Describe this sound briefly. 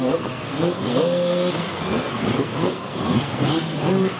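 Several vintage motocross motorcycles racing, their engines revving, several at once, each rising and dropping in pitch over and over.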